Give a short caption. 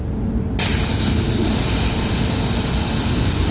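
Airsoft gas hissing from a can into a Tokyo Marui M9A1 gas blowback pistol magazine through its fill valve as the magazine is charged.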